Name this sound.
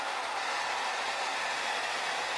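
hair dryer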